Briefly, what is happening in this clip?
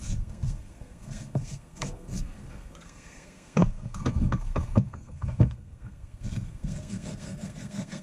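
Small brass wire brush scrubbing old gasket maker off a carburetor's gasket surfaces in quick, rapid strokes, going slowly so as not to score the metal.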